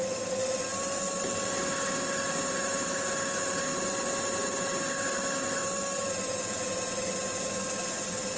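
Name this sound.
lathe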